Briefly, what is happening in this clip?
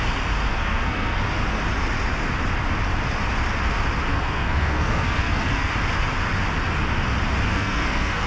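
A car driving on wet city roads in the rain: a steady hiss of tyres and rain over a low road and engine rumble that swells a little now and then.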